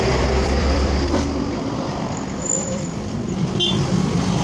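Road traffic noise: a low rumble that stops about one and a half seconds in, then a steady hum of traffic with a short click near the end.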